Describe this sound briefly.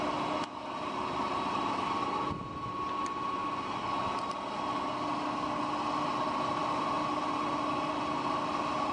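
WMW DLZ 630 centre lathe running, its headstock gears and spindle turning the three-jaw chuck with a steady whine of several tones. The tones change a few times.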